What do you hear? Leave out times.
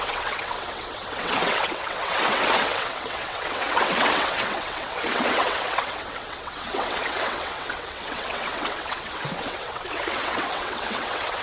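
Moving water.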